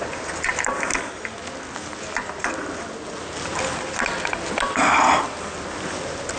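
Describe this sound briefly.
Irregular metallic clicks and clinks of hands and tools working on an engine's timing belt tensioner and belt.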